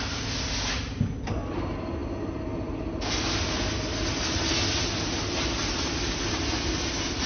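Air hissing steadily through a vacuum machine's suction line as the chamber holding mixed diatomaceous earth material is pumped down. The hiss drops away about a second in as the door is shut, a few faint clicks follow, and the hiss comes back about three seconds in and runs on.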